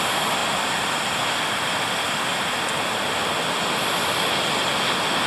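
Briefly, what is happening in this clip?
Strong wind blowing steadily, an even rushing hiss with no single event standing out.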